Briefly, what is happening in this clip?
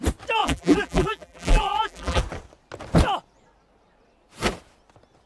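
A man giving a rapid series of sharp shouted martial-arts cries while performing a Changquan (long fist) form, each cry with the swish and smack of a strike.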